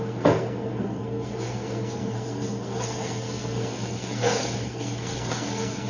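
Steady mechanical hum in a kitchen, with a single sharp knock about half a second in and a brief scrape or rustle about four and a half seconds in.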